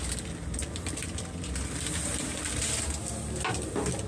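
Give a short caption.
Low steady background hum with scattered faint ticks and light handling clicks from a handheld phone being moved around.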